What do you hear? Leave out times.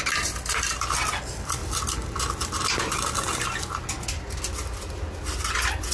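Budgie pecking and cracking seed from an open hand: a quick, uneven run of small clicks.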